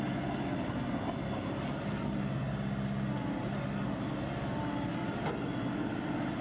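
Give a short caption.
Volvo MCT125C compact track loader's diesel engine running as the machine drives and turns on its rubber tracks, the engine note rising and falling a little as it moves.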